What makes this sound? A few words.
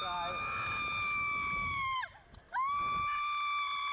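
screaming person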